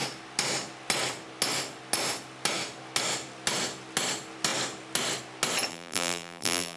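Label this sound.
hammer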